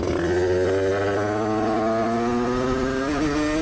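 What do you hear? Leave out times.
Derbi Senda 50 two-stroke moped with a Stage6 88cc big-bore kit and a Voca Cross exhaust, ridden at speed.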